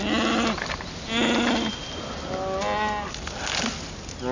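Bear cubs bawling: three short calls, the third higher-pitched, then a fourth rising call near the end. A sharp click sounds just before the last call.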